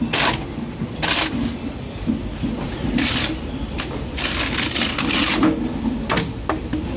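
Rattling and clattering of a moving Indian Railways sleeper coach: irregular sharp clacks and short rushes of noise over a low rumble.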